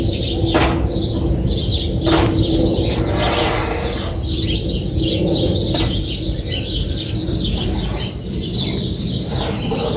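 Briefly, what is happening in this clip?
Small songbirds chirping and twittering, many short high calls overlapping throughout, over a low steady background hum.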